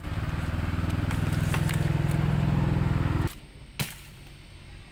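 An engine running steadily with a low hum, cutting off abruptly about three and a half seconds in; a single sharp snap comes about half a second later.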